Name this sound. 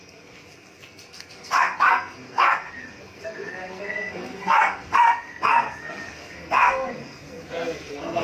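dog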